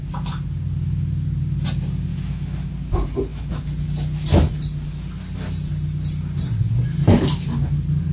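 A small pet dog vocalizing briefly, amid handling knocks as a heavy statue and its base are moved about, the sharpest knock near the end; a steady low hum runs underneath.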